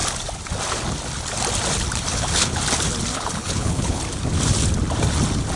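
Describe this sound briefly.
Wind buffeting the microphone, over irregular swishing and sloshing as a person in a dry suit crawls off a snow-covered ice edge into slush-filled Arctic sea water.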